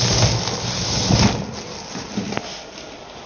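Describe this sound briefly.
A woven plastic sack of flour rustling and crinkling as it is handled down into a galvanized metal storage bin.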